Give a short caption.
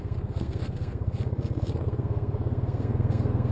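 Honda ATV engine running steadily at riding speed, with gravel crunching and clicking under the tyres.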